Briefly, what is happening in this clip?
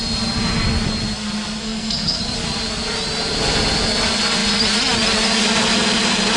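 Holybro X500 V2 quadcopter hovering: its four brushless motors and propellers give a steady buzzing hum. The pitch wavers slightly as the flight controller shifts motor speeds during an autotune.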